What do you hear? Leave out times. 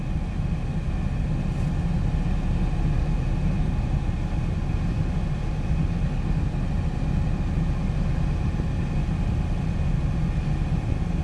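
Idling vehicle engine: a steady low rumble with a faint, steady high whine over it.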